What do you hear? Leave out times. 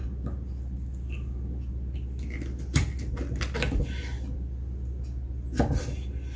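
Chef's knife slicing a red bell pepper into strips on a wooden cutting board.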